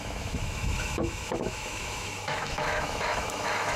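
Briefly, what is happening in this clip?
Knife work on lemons at a table.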